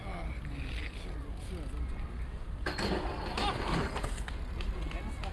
köln, mediapark, bridge - bmx bikers practising
BMX bikers jumping up and down on a metal railing (binaural, use headphones!)
Köln, Deutschland, October 2010